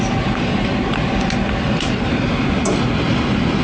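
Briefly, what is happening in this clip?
Sharp ticks as the electric fireplace's touch-control panel is pressed, about seven in all.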